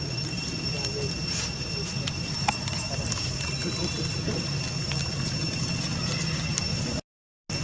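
Outdoor ambience: a steady high insect drone held on two unchanging tones over a constant low hum, with a few light clicks and faint indistinct voices in the background.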